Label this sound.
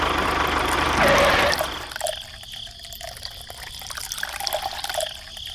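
water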